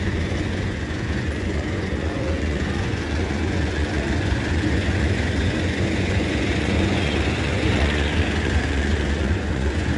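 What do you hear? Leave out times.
Street traffic on a busy city avenue.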